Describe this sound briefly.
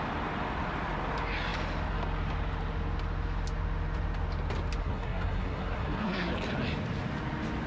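A large diesel truck engine idling steadily while road traffic passes.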